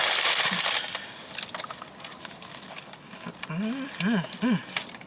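Sandwich wrapper paper crinkling loudly for about a second, then quiet chewing of a buffalo chicken sub with three short rise-and-fall "mmm" hums of enjoyment about three and a half to four and a half seconds in.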